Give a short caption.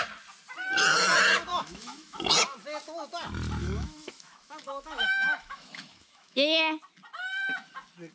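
A large pig squealing in about six long, loud screams one after another while it is being hauled and dragged by hand.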